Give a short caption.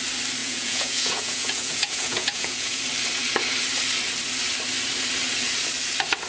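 Sliced bell peppers, broccoli and onions sizzling in sesame oil in a large metal pot, stirred and tossed with a wooden spatula, with scattered short scrapes and clicks of the spatula against the pot over a steady frying hiss.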